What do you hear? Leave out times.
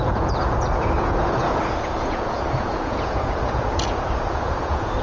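Birds calling outdoors.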